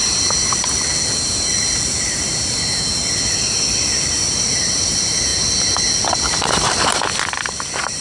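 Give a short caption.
Steady chorus of night insects such as crickets. Over it come three or four bursts of clicking and scraping as a spoon scoops meat from a foil pouch and taps it into a small metal camping pan.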